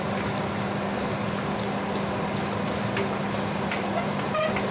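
Spatula stirring thick rava kesari (semolina halwa) in a non-stick pan, with a few light scrapes against the pan over a steady hiss and low hum.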